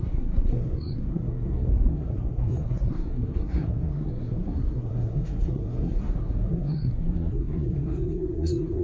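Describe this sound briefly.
Kone traction elevator car travelling, with a steady low rumble and a faint hum.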